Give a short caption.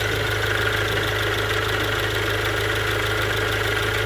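Starter cranking a Kia Sportage 2's two-litre four-cylinder common-rail diesel in rapid even pulses.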